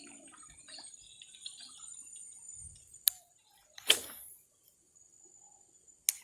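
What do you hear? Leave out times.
Lure-casting tackle at work on a river: a sharp click.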